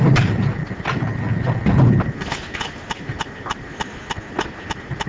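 A couple of dull low thumps, then from about two seconds in a quick, even run of light sharp clicks or taps, about four or five a second.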